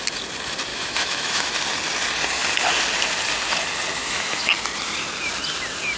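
A bundle of sparklers burning with a steady fizzing hiss and scattered sharp crackles, the loudest about four and a half seconds in.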